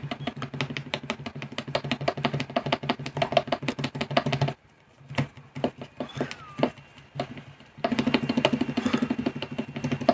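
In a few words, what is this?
stream deck keys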